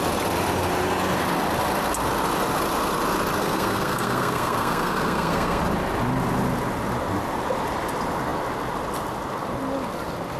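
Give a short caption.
Steady road traffic noise, with a city bus's engine running alongside, heard from a moving bicycle.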